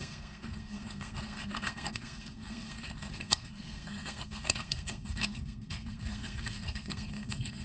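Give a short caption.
Hands handling paper and tissue: rustling, creasing and tearing, with scattered sharp clicks and taps, over a steady low hum.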